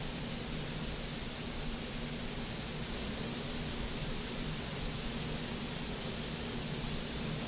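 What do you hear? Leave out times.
Compressed-air spray gun spraying vitreous enamel onto a sheet-metal panel.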